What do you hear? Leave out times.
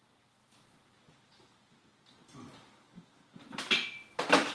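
Insulated fabric walls of a Clam Jason Mitchell ice fishing shelter rustling and its support bars knocking as they are taken out, in irregular bursts.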